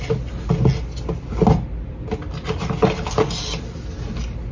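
Small clicks, taps and rustles of cosmetic packaging being handled on a desk. The loudest is a knock about one and a half seconds in, and a brief crinkle follows later.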